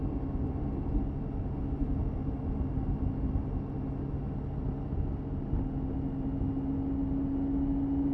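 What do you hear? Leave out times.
BMW K 1600 GT's inline-six engine running steadily at cruising speed, its note rising and falling a little with the throttle, over a constant rush of wind and road noise.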